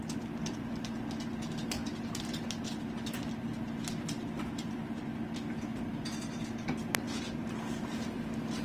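Dogs' claws clicking on a bare wooden floor as they walk about, many small irregular ticks, over a steady low hum.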